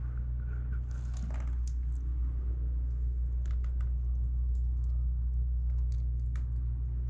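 Scattered light taps and scuffs, like steps or handling on rock, over a steady low hum.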